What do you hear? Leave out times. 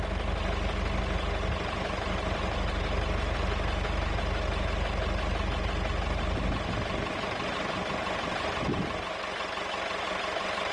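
David Brown 996 tractor's four-cylinder diesel engine idling steadily, freshly restarted after sitting unused for ten years.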